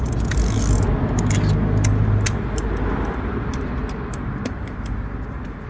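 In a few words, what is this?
hand tools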